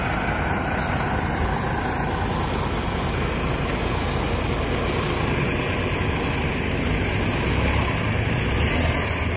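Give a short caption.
Road traffic passing: a steady rumble of car engines and tyres.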